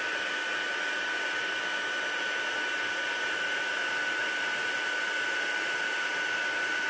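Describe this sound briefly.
Craft heat embossing tool running steadily, its fan giving a constant high whine over a rush of hot air as it melts white embossing powder on a stamped sentiment.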